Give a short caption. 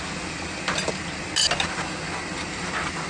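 Kitchen tap running steadily into a stainless steel sink while dishes are washed by hand. About ten sharp clinks and knocks of bowls and crockery are scattered through it.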